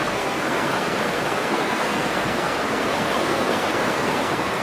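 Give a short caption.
River rapids rushing steadily over rocks, an even, unbroken roar of water.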